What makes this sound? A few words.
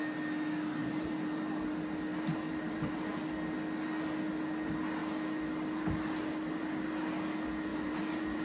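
vacuum cleaner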